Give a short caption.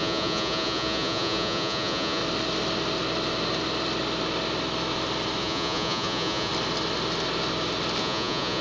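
Concrete mixer truck's diesel engine running steadily under load while the drum turns and discharges concrete down the chute.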